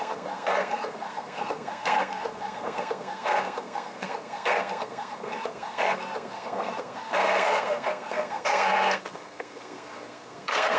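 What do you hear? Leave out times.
Epson Stylus Photo PX650 inkjet printer working through its mechanism.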